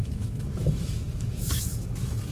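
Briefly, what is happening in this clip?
Car cabin noise while driving slowly: a steady low engine and road rumble.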